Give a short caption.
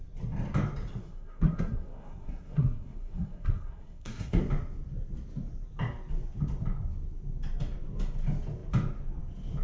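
Electrical cable being pulled and fed through a plastic electrical box set in a wall, with irregular knocks, scrapes and rustles as the wire and box are handled.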